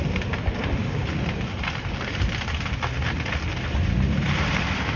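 Large wooden barn fire burning with a low rumble and constant crackling and popping. About four and a half seconds in, a louder hiss joins the fire.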